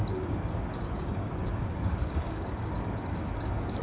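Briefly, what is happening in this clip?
Domestic cat purring: a soft, steady low rumble, with a few faint clicks.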